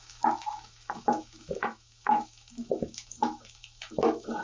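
Wooden spatula scraping and knocking irregularly in a nonstick kadai as fried cauliflower florets are scooped out, over a faint sizzle of hot oil.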